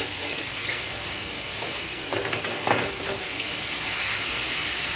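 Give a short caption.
Garlic, onion, tomato and bell pepper strips sizzling in hot oil in a frying pan, a steady hiss. A spatula scrapes and stirs through them a few times.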